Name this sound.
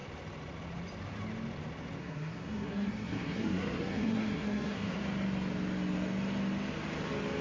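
diesel truck engine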